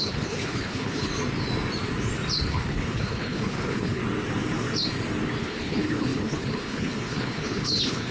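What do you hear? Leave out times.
A small bird chirping.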